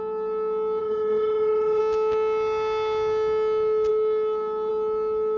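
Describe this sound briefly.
Federal Signal Thunderbolt 1000 rotating civil defence siren sounding a steady single-pitched alert tone during a test.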